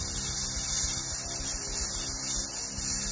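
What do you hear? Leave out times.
Airbrush hissing steadily as it sprays a thin coat of red paint, over a steady low hum.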